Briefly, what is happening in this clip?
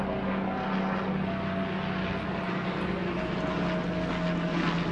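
Propeller aircraft flying overhead.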